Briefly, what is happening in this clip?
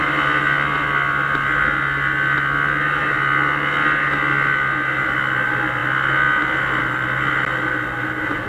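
Arctic Cat Bearcat 340 snowmobile's two-stroke engine running steadily at trail speed.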